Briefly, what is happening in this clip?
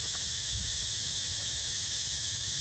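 Steady high-pitched chorus of insects.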